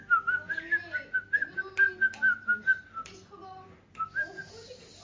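A woman whistling a quick run of short notes at nearly one pitch for about three seconds, then one brief note again about four seconds in.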